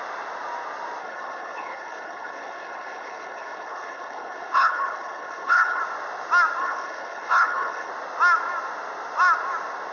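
A crow cawing seven times, about once a second, starting about four and a half seconds in, over steady background noise.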